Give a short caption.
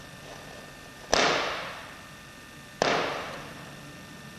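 Sound sculpture playing through a loudspeaker.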